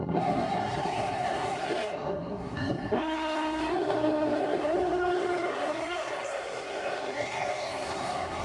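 Norfolk Southern locomotive's air horn sounding as the train passes: a long blast and a short one, then a long blast whose chord drops sharply in pitch about two and a half seconds in as the locomotive goes by, the Doppler effect, and keeps sinking slowly. Train rumble and wind noise lie under it.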